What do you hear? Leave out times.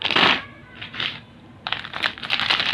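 Plastic snack wrappers crinkling and rustling as packaged snacks are set one by one into a plastic basket.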